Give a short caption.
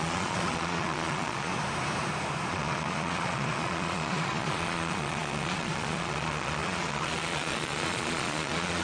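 Airbus A320's CFM56 turbofan engines running at taxi idle: a steady jet rumble and hiss.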